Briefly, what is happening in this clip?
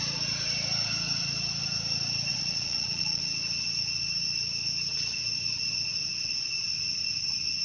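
Insects droning steadily at a high pitch over a continuous low rumble.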